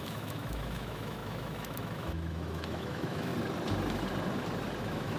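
Toyota Innova's engine running at low revs, a steady hum with a few faint clicks, growing slightly louder from about two and a half seconds in as the car moves off down the dirt track.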